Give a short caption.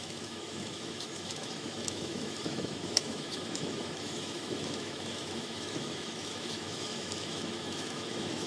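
Road bicycle in motion, heard from a microphone on the handlebars.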